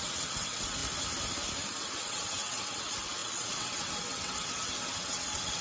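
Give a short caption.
Band sawmill blade ripping a coconut-wood timber lengthwise.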